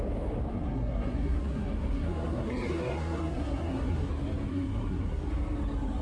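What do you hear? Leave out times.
Nemesis Reborn, an inverted steel roller coaster, with its train rumbling along the track overhead.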